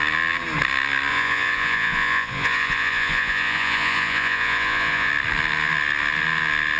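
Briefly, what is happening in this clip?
Can-Am DS450X MX quad's single-cylinder four-stroke engine running under load while riding, its revs repeatedly climbing and dropping with the throttle.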